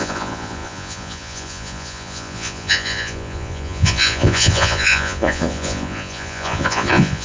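Plates, forks and serving dishes clinking and clattering as several people help themselves to food at a laden table, starting about two and a half seconds in.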